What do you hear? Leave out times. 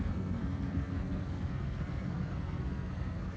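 Heavy diesel engine of a heavy-haul modular trailer rig running steadily at a low, even drone as the multi-axle combination creeps along.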